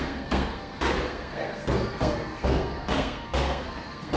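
Repeated heavy thuds, about two a second and unevenly spaced, each a sharp knock with a dull low thump under it.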